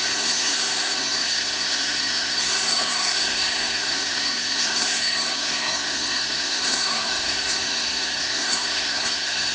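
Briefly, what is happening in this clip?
A rotary carving handpiece with a small burr runs with a steady high whine as it grinds into walnut.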